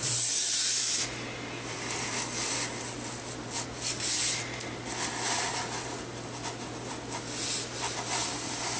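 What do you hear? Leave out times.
Handling noise from a handheld camera being moved around: soft, scattered rubbing and scratching.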